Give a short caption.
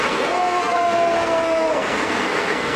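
Supercharged BMW M54 straight-six at full throttle on a chassis dyno during a power run, with the engine cooled down beforehand.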